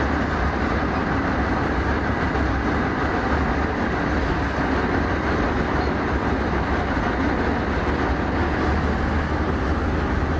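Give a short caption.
ZSU-57-2 self-propelled anti-aircraft gun driving: its diesel engine runs steadily under the rumble of its tracks, with a heavy, even low drone throughout.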